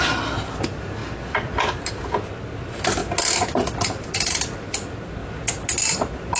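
Ratchet clicking in short, irregular bursts of clicks and knocks while the engine, hung from an overhead strap, is lowered a little.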